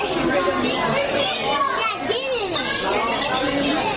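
Many children's voices talking and calling out at once, high-pitched and overlapping, with no single speaker standing out.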